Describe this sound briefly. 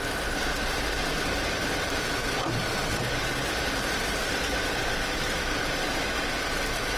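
Inside a moving car on a snowy, slushy road: the steady low rumble of engine and tyres, with a few short sharp clicks scattered through it.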